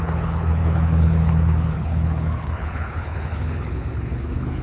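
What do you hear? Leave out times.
Motor vehicle traffic.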